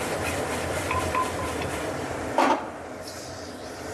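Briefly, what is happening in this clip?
Mutton pieces sizzling and frying in an aluminium pressure cooker as the pot is shaken to toss the meat.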